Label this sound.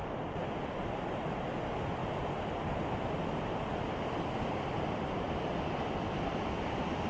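gondola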